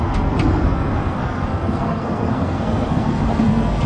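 Volkswagen van driving past on a road, with steady engine and tyre noise.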